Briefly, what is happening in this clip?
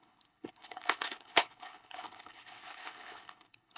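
Plastic bubble wrap crinkling and rustling as it is handled and secured around a small package.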